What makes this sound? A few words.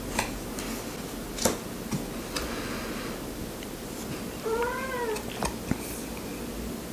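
cat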